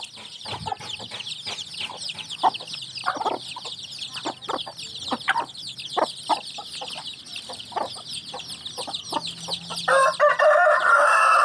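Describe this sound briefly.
A brood of kampung chicks peeping constantly at feeding time while the hens cluck now and then.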